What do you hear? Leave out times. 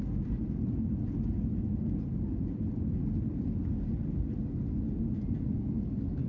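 Steady low rumble heard from inside an airliner's cabin as the plane rolls out along the runway just after touchdown: engine and wheel noise.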